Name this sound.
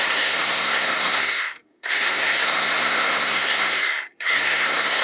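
RC car motor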